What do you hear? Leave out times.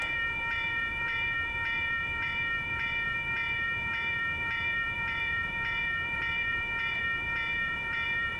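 Railroad grade-crossing warning bell ringing steadily.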